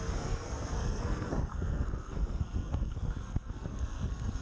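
Wind buffeting the microphone of a moving action camera: a steady, heavy low rumble with hiss.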